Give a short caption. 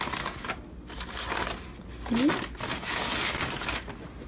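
Stiff, dried dyed paper crinkling as it is handled and folded.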